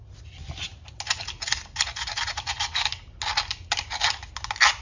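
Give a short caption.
Utility knife blade scraped against the steel of an old knife: a run of short, quick strokes.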